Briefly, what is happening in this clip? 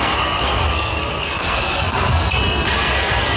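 Badminton rallies on several courts: many sharp racket strikes on shuttlecocks and players' footwork on the court mats, with the echo of a large hall.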